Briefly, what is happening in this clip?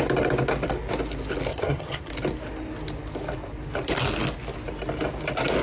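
Plastic wrapping crinkling and hard plastic organizer parts clicking and tapping as they are unwrapped and handled.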